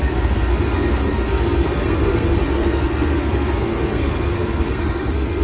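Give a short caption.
Union Pacific freight train of loaded sand hopper cars rolling past, a steady rumble of wheels on rail.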